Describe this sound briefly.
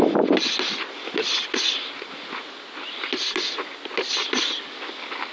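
Boxing gloves smacking into focus mitts in scattered combinations, sharp slaps often coming in quick pairs, with short quiet gaps between combinations.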